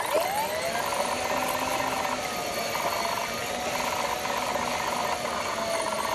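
Dashcam recording of a car driving on a highway, engine and road noise sped up twenty-fold into a high, wavering whine with fast buzzing pulses.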